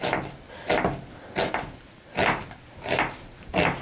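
Kitchen knife slicing an onion into half rings on a wooden cutting board: about six even cuts, each ending in a knock of the blade on the board, roughly one every two-thirds of a second.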